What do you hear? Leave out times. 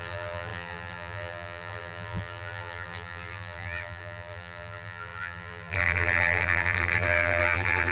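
Powertrac 435 tractor's three-cylinder diesel engine running steadily under load, pulling a spring-tine cultivator through the soil.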